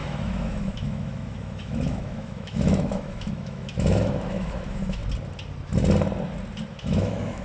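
Audi RS Q8's twin-turbo 4.0-litre V8 heard at the exhaust tailpipe, idling with several short throttle blips that rise and drop back to idle. It cuts off suddenly at the end.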